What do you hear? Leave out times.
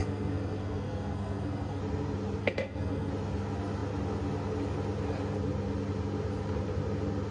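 Metal spoon scraping and clinking against a metal pot and a pressure cooker as cooked rice is spooned out and stirred into the vegetables, in scattered irregular clinks over a steady hum.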